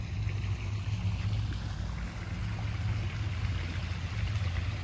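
Water trickling and splashing steadily in a backyard koi pond, over a low steady hum.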